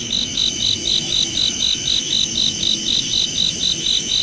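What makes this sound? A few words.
cricket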